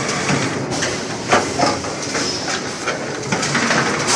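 CNC amorphous core cutting machine running, with short hisses of compressed air from its pneumatic cylinders about one and a half seconds in, again soon after, and once more near the end, over a steady mechanical noise.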